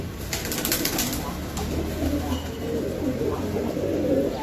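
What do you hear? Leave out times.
A flock of domestic pigeons cooing continuously, many low coos overlapping one another.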